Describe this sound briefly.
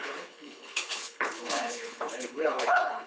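Dogs barking and whining in short calls, mixed with a few sharp clinks and knocks.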